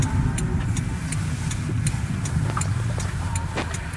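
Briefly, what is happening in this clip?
Car's turn-signal indicator ticking steadily over the low rumble of the engine and tyres inside the cabin. The rumble fades as the car slows to a stop.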